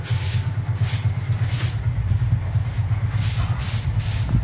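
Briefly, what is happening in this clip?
Maspion orbit ceiling fan running.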